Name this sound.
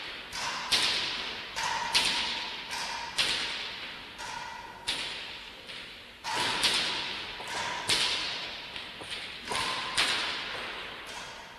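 racket ball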